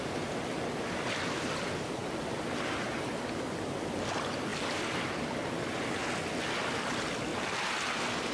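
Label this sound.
waves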